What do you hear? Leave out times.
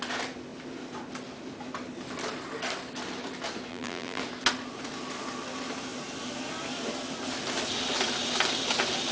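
Hefter ES 300 envelope sealer running: its motor hums steadily with scattered clicks as envelopes are set in the feeder.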